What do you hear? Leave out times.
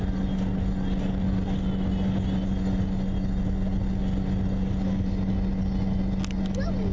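Steady in-cabin drive noise of a car at highway speed: engine and tyre drone with a constant low hum.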